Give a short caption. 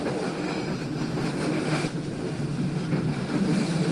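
Train running along the track, heard from the rear of the last carriage: a steady noise of wheels on rail with occasional clacks over rail joints.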